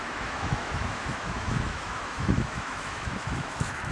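Wind blowing across the microphone: a steady rush with irregular low rumbling buffets.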